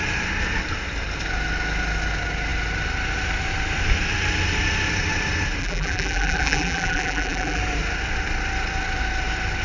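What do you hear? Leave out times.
Go-kart engine heard from onboard, its pitch rising and falling as the kart accelerates out of and slows into corners, over a steady low rumble of wind on the microphone.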